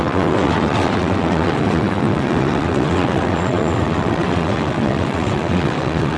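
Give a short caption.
Freight cars of a manifest train rolling past at speed, covered hoppers and tank cars, in a steady rumble with the wheels clicking over the rail joints.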